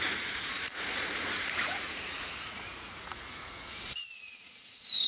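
Lesli Luftpfeifer ground whistlers going off: a fuse hissing and sputtering for about four seconds, then two loud whistles starting about a second apart, each a steadily falling tone.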